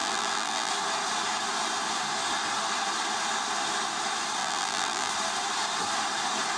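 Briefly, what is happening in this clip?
Steam escaping from GWR 52xx 2-8-0 tank locomotive no. 5238 Goliath in a loud, steady hiss.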